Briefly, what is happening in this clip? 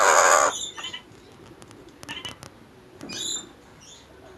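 Chattering lories squawking loudly.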